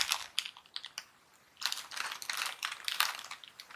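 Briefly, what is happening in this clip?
A crinkly snack-chip bag being torn open and handled, crackling and rustling in quick irregular bursts.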